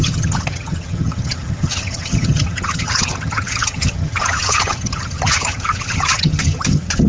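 Hands swishing and rinsing lettuce leaves in a steel basin of water: repeated small splashes, sloshes and drips, with a louder low rumble near the end.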